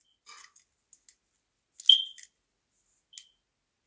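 A few faint, sharp clicks in otherwise near quiet. The loudest comes about two seconds in and the last near the end, and each of those two carries a brief high beep-like ring.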